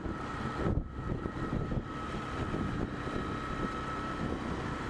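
Motorcycle engine running while riding along a road, with rushing wind noise on a helmet-mounted microphone.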